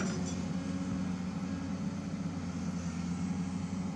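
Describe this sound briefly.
Komatsu PC200 hydraulic excavator's diesel engine running steadily under load while it digs, with frequent short clinks and scrapes of the steel bucket against stones and gravel.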